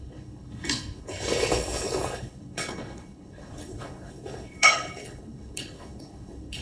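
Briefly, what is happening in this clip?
Eating noodle soup: slurping and chewing in short bursts, with chopsticks clinking against a glass bowl.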